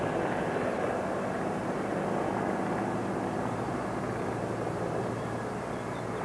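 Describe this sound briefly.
Mil Mi-24P attack helicopter in flight, its rotors and twin turboshaft engines making a steady drone.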